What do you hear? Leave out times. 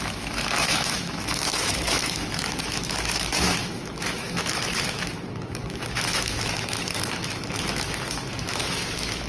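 White plastic courier mailer crinkling and crackling as it is pulled and torn open by hand.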